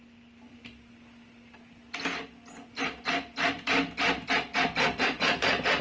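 Cordless drill driving a long screw into pine: starting about two seconds in, a rhythmic rasping grind of about four to five pulses a second that grows louder as the screw goes in.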